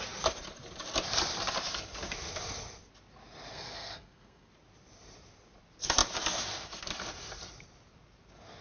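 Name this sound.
spoon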